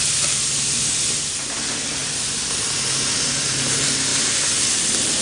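Steady sizzling hiss of chicken and sliced onions on a hot cast-iron sizzler platter.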